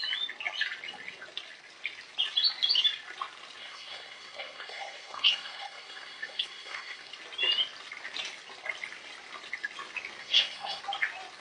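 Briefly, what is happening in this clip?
A flock of European goldfinches twittering with many short, bright calls, over light splashing as the birds bathe in shallow water.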